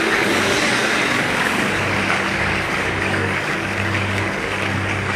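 A congregation applauding steadily, easing slightly toward the end, with a faint low hum underneath.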